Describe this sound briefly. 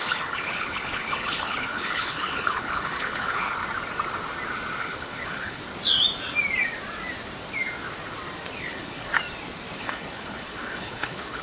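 Dawn chorus in the African bush.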